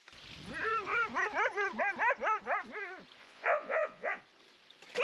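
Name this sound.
dog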